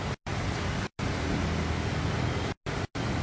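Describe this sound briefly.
Traffic wading through a flooded road: a steady rush of water spray and tyre wash over a low engine hum from a car and motorbikes. The sound cuts out completely for brief moments several times.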